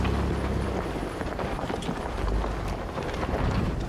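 Off-road vehicle's engine running at low speed, heard from inside the cab, with many irregular knocks and rattles as the tyres crawl over rocks and gravel.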